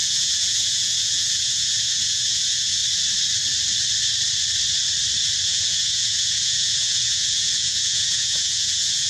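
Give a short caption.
Loud, steady insect chorus droning in several high bands.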